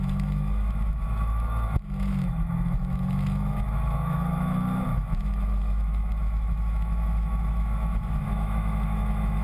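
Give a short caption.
Kawasaki Ninja 250 motorcycle engine running under way, with heavy wind rumble on the microphone.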